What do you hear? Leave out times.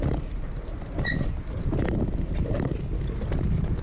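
Wind buffeting the microphone over a rough rumble.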